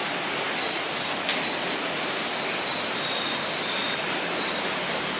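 Cricket chirping at night, a short high chirp about once a second over a steady background hiss, with a faint click about one and a half seconds in.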